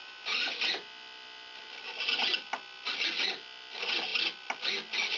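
RC servo whirring in several short bursts as it swings the twin steerable tail wheel legs of a 1:10 scale model Stirling from side to side.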